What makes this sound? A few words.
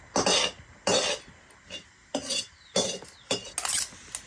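cooking pan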